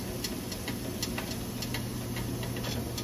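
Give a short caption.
Sugar syrup boiling hard in a lidded pan, giving irregular small pops and ticks.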